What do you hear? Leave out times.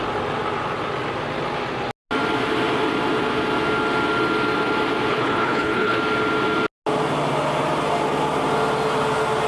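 Carrot-handling machinery running steadily with a hum: a Grimme hopper-loader and elevator, and a tractor pulling a loaded trailer. The sound breaks off in three brief silent gaps.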